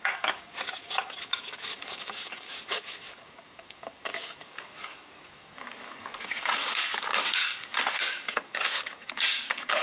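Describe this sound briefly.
Hand-handled angle grinder parts clicking and tapping: a steel flange nut and cut-off disc being fitted onto the grinder's spindle.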